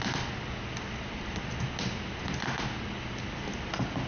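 Computer keyboard keys clicking in a few short clusters: several quick keystrokes near the start, one around two seconds in and a short burst soon after, as lines of code are copied and pasted.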